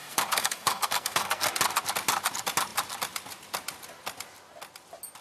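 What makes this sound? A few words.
sewing machine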